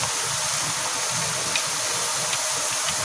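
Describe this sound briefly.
Raw potato slices deep-frying in hot oil in a kadhai, a steady sizzle as moisture bubbles out of slices that are still raw inside.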